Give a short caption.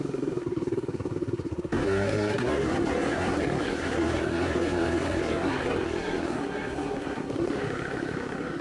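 Kawasaki KLX110 pit bike's small air-cooled four-stroke single-cylinder engine running.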